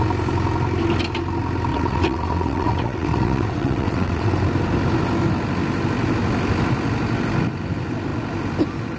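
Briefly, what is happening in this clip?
JCB 3DX backhoe loader's diesel engine running hard while the machine is bogged in mud and works its buckets to push itself free.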